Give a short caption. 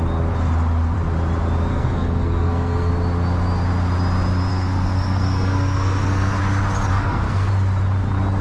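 Single-turbo VQ35DE V6 of an Infiniti G35 coupe, heard from inside the cabin, running steadily at freeway speed with road noise.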